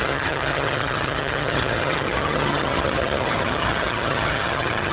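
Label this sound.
tractor engine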